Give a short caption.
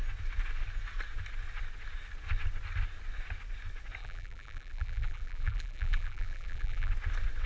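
Mountain bike riding along a dirt forest singletrack: wind buffeting the mounted camera's microphone as a deep rumble, with the tyres rolling on dirt and many small clicks and rattles.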